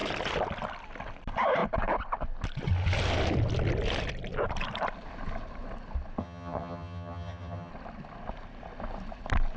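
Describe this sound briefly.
Sea water rushing and splashing over a GoPro mounted on the nose of a bodyboard in choppy whitewater, with many irregular sharp slaps of spray against the camera housing.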